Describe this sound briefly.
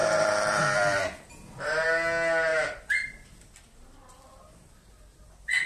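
Sheep and lambs bleating.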